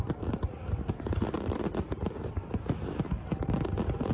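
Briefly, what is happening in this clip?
Fireworks display at full barrage: many shells bursting in rapid, unbroken succession with crackling, with crowd voices underneath.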